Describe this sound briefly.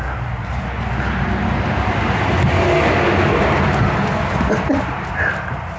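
A cat scuffling on a rug as it grapples with a tennis ball.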